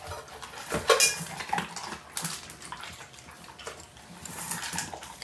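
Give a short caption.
Cutlery and dishes clinking during a meal, in light scattered clicks.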